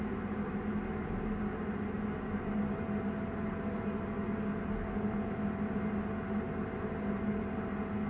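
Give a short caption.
Excavator's diesel engine running steadily under load, heard from inside the cab while the operator works the hydraulic controls.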